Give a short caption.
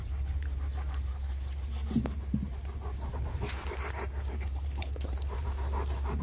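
A Dogo Argentino panting steadily.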